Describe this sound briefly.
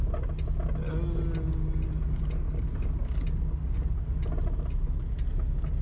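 Semi truck's diesel engine running as the rig creeps along at low speed, a steady low drone heard inside the cab, with scattered light clicks and rattles.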